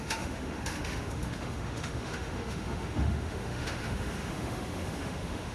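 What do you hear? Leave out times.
Heavy rain falling steadily, with scattered sharper drops striking an umbrella, over a low rumble of city traffic.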